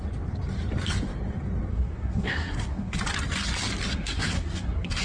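Aluminium foil crinkling in a handful of short rustles as flatbread is pulled from it and torn.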